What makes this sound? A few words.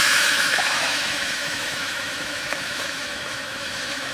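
frying wok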